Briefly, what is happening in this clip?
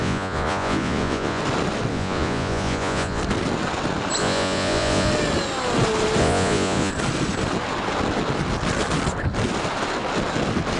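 Loud wind rush over the onboard camera of a flying RC airplane, with the plane's motor running.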